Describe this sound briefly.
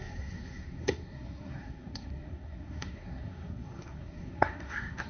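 Kitchen knife cutting a raw duck breast on a wooden cutting board: quiet scraping with a few sharp taps of the blade on the board.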